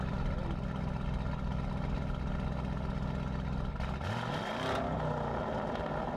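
Lamborghini Urus twin-turbo V8 with aftermarket downpipes, in Corsa mode, cutting in suddenly at a loud idle. About four seconds in it revs once, the pitch rising, then it settles back to idle. The engine is not fully warmed up, so the exhaust is not popping.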